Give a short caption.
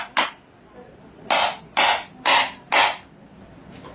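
Hammer striking a steel spike held on a small battery's plastic case, driving it in. About a dozen sharp metallic strikes come in quick runs.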